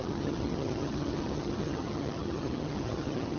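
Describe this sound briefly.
Steady rushing of river water over rapids and small falls.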